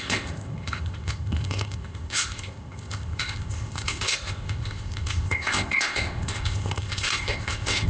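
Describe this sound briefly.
Keys jangling on a key ring and a string of sharp metal clicks as a key works the newly fitted profile cylinder of a Locinox gate lock, throwing and drawing back the latch, over a steady low rumble.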